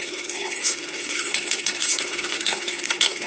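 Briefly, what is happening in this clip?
Light, irregular clicks and taps of a mason's trowel on brick and mortar during bricklaying, over a faint steady hum.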